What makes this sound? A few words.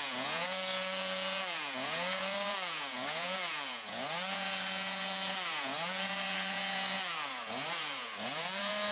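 chainsaw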